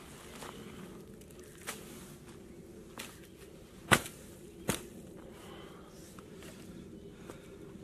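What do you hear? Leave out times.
Boots stepping on dry leaves and sticks, with scattered sharp snaps.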